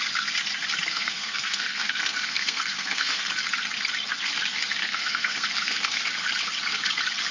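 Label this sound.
frying oil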